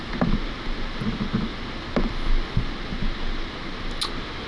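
Three faint, sharp clicks about two seconds apart in a quiet room, a computer mouse being clicked while moving posters on the screen.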